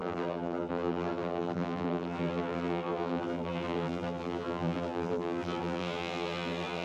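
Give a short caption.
Steam locomotive 24 009, a class 24, working close by: a loud, steady rushing noise.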